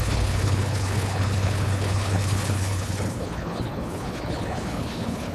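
Water spraying from a garden hose nozzle against a car's body and glass, a steady hiss with a low hum under it, cutting off about three seconds in.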